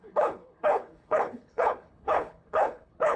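A Samoyed barking repeatedly at a smaller dog, in a steady run of short, loud barks about two a second.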